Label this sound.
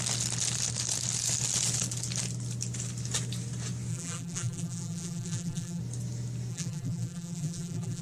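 food packaging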